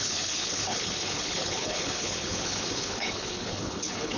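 Hot oil and spice paste in a metal wok sizzling after water is poured in, the hiss steadily dying down. Two light metal clicks near the end.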